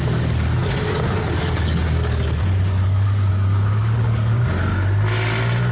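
Jeepney's diesel engine heard from inside the passenger cabin while under way: a steady low engine drone that climbs slowly in pitch as it pulls. The drone drops briefly about four and a half seconds in, with a short rush of noise, then climbs again.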